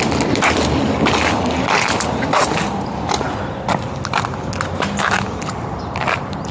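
Footsteps on gritty concrete and rubble: uneven steps with scattered crunches and clicks.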